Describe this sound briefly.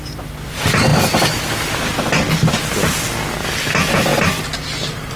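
A man's short laugh.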